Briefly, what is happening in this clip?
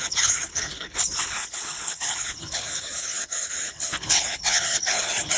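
Two small white pets scuffling on a wire cage floor: squeals over a hissing, chattering noise, with many sharp scattered clicks as they scrabble on the metal bars.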